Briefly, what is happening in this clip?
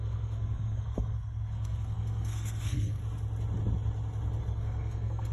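Concrete mixer truck's diesel engine running steadily with a low drone, with a few short sharp knocks over it.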